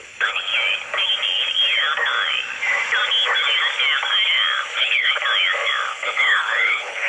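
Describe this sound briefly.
A cordless phone call heard through a scanner's speaker: a quick run of keypad dialing tones, a short higher beep.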